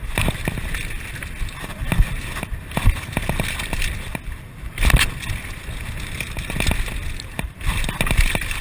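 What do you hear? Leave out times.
Mountain bike riding fast down a dirt trail, heard from a camera mounted on the bike: a rough, uneven rumble of tyres on dirt and wind on the microphone, broken by sharp knocks and rattles as the bike hits bumps.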